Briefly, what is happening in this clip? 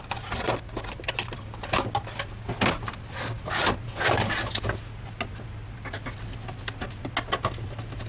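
Irregular clicks, taps and knocks of the plastic end covers of a Chamberlain LiftMaster garage door opener being unscrewed with a screwdriver, lifted off and set down on a wooden workbench.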